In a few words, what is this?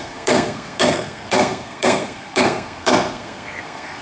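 hammer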